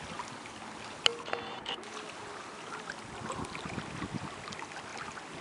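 Water rushing and splashing along a sailboat's hull as it sails, as an even wash of noise with small scattered ticks. A single sharp click comes a little over half a second in.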